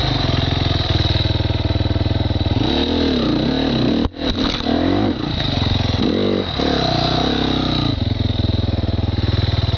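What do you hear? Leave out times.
Enduro dirt bike engine revved up and down again and again in short bursts while it crawls over roots and logs on a rough forest trail, with the bike clattering over the bumps.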